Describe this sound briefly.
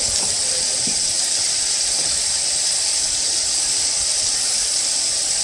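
Tropical forest ambience: a steady high-pitched hiss.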